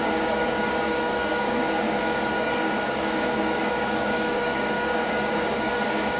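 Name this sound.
hydraulic press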